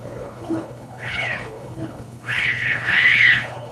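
A cat meowing: a short call about a second in, then a longer, louder call from about two and a half seconds, over a steady low hum.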